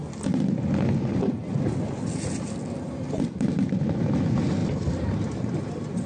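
Fireworks bursting: sharp bangs about half a second in and a quick cluster of them near the middle, with a low rumble carrying on between the bursts.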